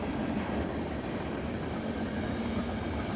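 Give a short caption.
Freight cars of a manifest train rolling past close by: a steady clatter and rumble of steel wheels on the rails and the cars' running gear.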